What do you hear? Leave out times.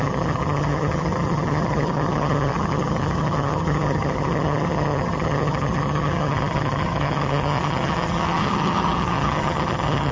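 Paramotor engine and propeller running in flight under heavy wind noise.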